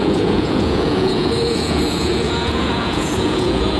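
Bellagio fountain's water jets spraying across the lake, a steady, dense rushing of water.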